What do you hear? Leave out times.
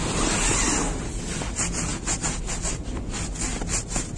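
Fabric of a camouflage half-fleece jacket rustling as its sleeve is handled.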